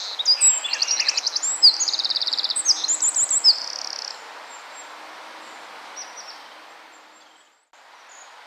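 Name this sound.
wren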